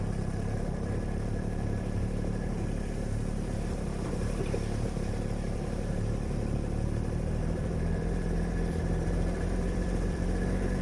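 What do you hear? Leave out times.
Riding lawn tractor's engine running steadily as it drives.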